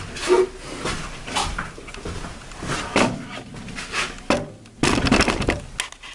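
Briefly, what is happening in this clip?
Camera handling noise inside a small room: scattered light knocks, clicks and rustles as a handheld camera is moved about.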